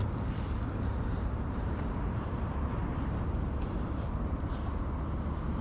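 Steady wind buffeting an action camera's microphone, a constant low rumbling noise.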